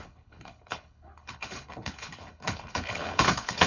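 Sheet of glossy car-wrap vinyl film crackling and crinkling in quick, irregular bursts as it is pulled up and stretched by hand over a car's rear bumper, loudest near the end.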